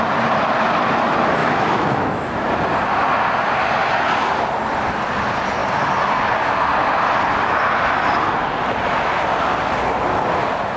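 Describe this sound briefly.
Motorway traffic of articulated lorries and cars passing: a continuous rush of tyre and diesel engine noise that swells and eases as vehicles go by.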